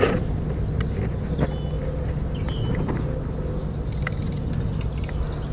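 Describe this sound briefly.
Low steady outdoor background hum with a few light clicks and rustles as gloved hands handle test leads at a floodlight.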